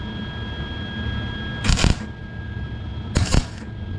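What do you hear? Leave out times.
Wire-feed (MIG) welder tack-welding a crack in a car's sheet-steel firewall.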